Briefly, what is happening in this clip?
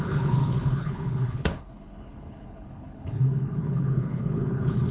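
Pit Boss pellet smoker running with a steady low mechanical hum from its fan.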